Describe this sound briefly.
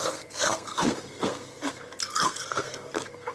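Hard frozen flavoured ice pieces bitten and crunched close to the microphones: a dense run of sharp crunches with short pauses between bites as the ice is chewed.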